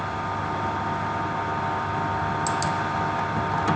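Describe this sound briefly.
A few sharp computer mouse clicks and keyboard keystrokes, two of them quick double clicks, over a steady faint hum.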